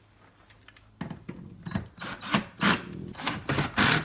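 Cordless drill/driver running in a string of short bursts, driving in the screws that mount a 6.5-inch speaker on its adapter ring in the car door. Faint handling comes before the drill starts a little over a second in.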